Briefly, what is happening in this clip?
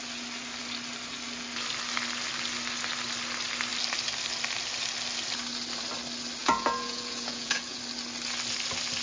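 Chicken pieces sizzling steadily as they fry in oil in a nonstick wok, with a steady low hum underneath.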